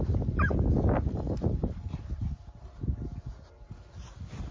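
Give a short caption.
Segugio Italiano scent hounds giving short yelps while working through scrub.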